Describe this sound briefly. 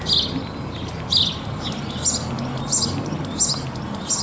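Small garden songbirds chirping and twittering in quick, repeated short notes.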